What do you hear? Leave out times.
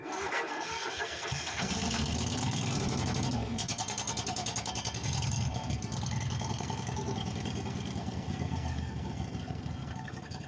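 Craftsman GT3000 lawn tractor's 23 hp Kohler Command Pro V-twin on a cold start.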